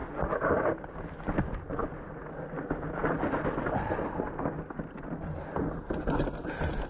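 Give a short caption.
Rigid fat bike rolling down a rough dirt and rock trail: a continuous rumble and crunch from the wide tyres.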